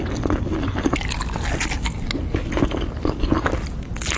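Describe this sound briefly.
Close-miked eating sounds of a person biting into and chewing a giant egg's white and yolk: repeated soft bites and many small irregular mouth clicks.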